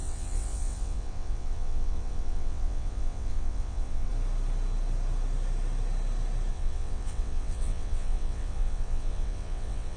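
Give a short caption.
Mercedes-Benz Citaro city bus idling at a standstill, a steady low engine hum heard from inside the cabin. Short hisses of released compressed air from the bus's air brakes and pneumatics break in a few times.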